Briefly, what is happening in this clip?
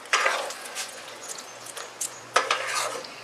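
A utensil scraping against the pan in a few irregular strokes, stirring soya chunk Manchurian in its cornflour-thickened sauce, with a light sizzle underneath.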